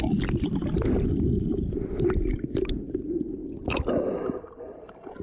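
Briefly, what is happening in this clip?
Sea water sloshing and gurgling around a GoPro action camera held at the surface as it dips under and comes back up, with sharp splashes throughout.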